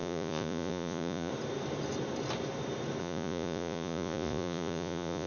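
Steady hum and hiss of the International Space Station's cabin ventilation fans and equipment, with a few faint clicks.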